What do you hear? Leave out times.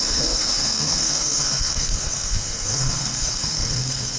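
Snowmobile engine idling with a steady hum over a constant high hiss.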